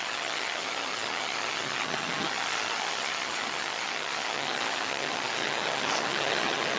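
Wind and choppy sea: a steady rushing noise, with a few low gusts buffeting the microphone early on, building slightly toward the end.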